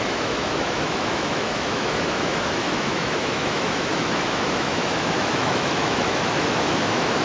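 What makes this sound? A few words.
waterfall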